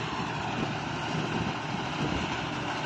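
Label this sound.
combine harvester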